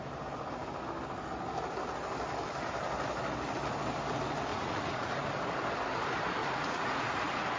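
On30 model trains running on the layout's track: a steady rolling rattle of wheels on rail that grows gradually louder as a freight train draws closer.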